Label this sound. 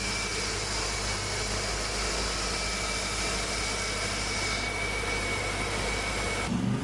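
car engine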